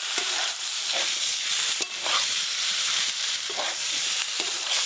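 Broccoli and potato pieces sizzling in spice paste in a metal wok, with a metal spatula scraping and stirring against the pan roughly once a second. The vegetables are being fried down in the masala before water is added for the curry.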